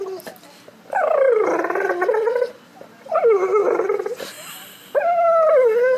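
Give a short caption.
Golden retriever whining in about a dozen drawn-out vocal bouts, several sliding down in pitch, wanting its ball.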